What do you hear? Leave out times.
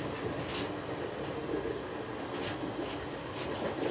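Indian long-distance passenger train coach in motion: a steady loud rumble and rattle of the carriage running on the rails, with scattered sharp clicks.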